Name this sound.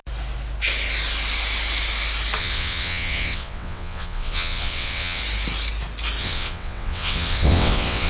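spray can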